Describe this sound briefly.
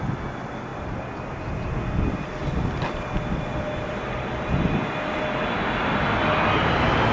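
Jet airliner on final approach, its engine noise building steadily louder as it comes in low overhead.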